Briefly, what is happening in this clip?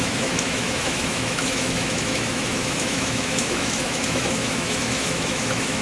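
Steady rain falling, with fine ticks of individual drops scattered through the even hiss.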